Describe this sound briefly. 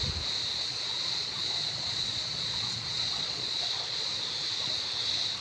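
Small stream of water flowing and trickling steadily over rocks at a cave mouth, a continuous hiss with a few faint low bumps early on.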